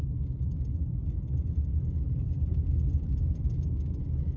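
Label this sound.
car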